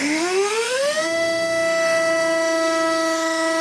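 Brushless electric motor of a Hobbyzone AeroScout S2 model airplane spinning a Master Airscrew Racing Series 6x4.5 propeller on a static thrust test. Its whine rises in pitch over the first second as it spools up, then holds a steady tone at speed.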